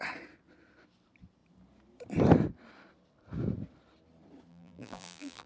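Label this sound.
human grunting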